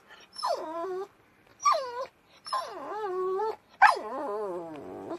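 Small shaggy dog whining and yowling in excited greeting as its owner comes in: a string of about five drawn-out, pitched calls that slide down and then up again.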